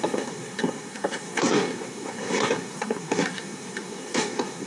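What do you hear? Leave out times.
Plastic clicks and snaps of a car instrument cluster's housing clips being pried loose with a small metal pick tool made from an engine oil dipstick. Irregular light clicks with several sharp louder snaps.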